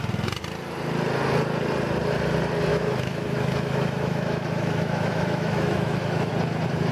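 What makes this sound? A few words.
dumper engine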